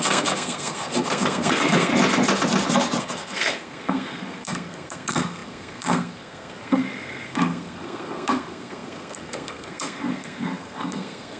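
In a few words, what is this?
rubbing pad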